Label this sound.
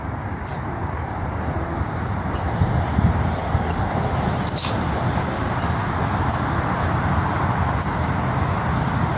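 squirrel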